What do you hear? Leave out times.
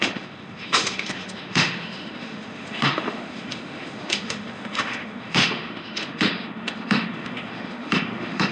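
Basketball bouncing on a concrete driveway.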